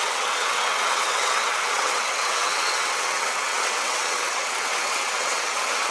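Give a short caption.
Blackboxx Premio-Vulkan silver fountain firework burning, its jet of sparks making a steady, even hiss.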